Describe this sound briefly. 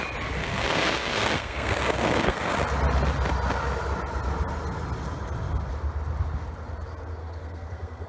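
NJ Transit push-pull train, cab car leading, blowing its horn.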